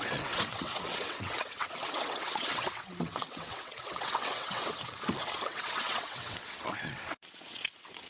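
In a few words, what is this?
rowboat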